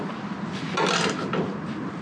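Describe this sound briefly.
Irregular metallic clinks and knocks of bolts and hand tools being handled on a wooden trailer deck while a mower wheel stop is fitted, often several in quick succession.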